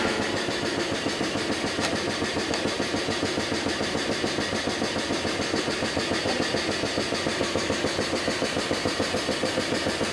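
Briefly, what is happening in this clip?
Steady machinery hum of a battery assembly line.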